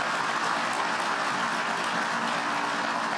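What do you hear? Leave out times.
Large audience applauding steadily, a dense wash of many hands clapping.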